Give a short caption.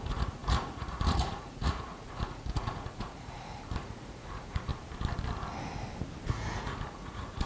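Hurricane HTC125 four-jaw scroll chuck being turned by hand, its jaws sliding outward with faint, irregular metal clicks and scrapes.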